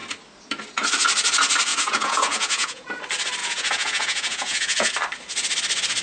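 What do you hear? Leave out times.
Plastic battery-pack housing parts being scrubbed by hand in soapy water in a stainless steel tray: a rasping scrub in long stretches with short pauses.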